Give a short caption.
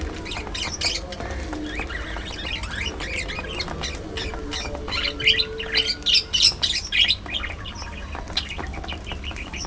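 Flock of budgerigars chirping and chattering with frequent short squawks.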